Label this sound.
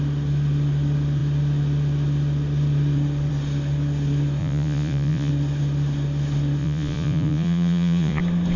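jet ski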